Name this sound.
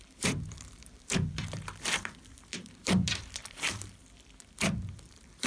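slime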